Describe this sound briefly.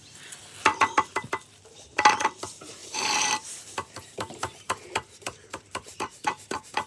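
A potion mixture being stirred and mashed in a small cup.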